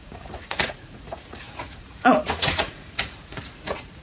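Cardstock and papers being handled and shuffled on a tabletop: scattered light rustles and taps, with a louder paper rustle about two and a half seconds in, just after a brief murmur of voice.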